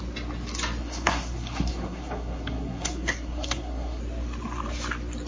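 Close-up crunching and chewing of corn on the cob coated in crushed Takis chips: irregular crisp crackles and clicks as the kernels and chip coating are bitten.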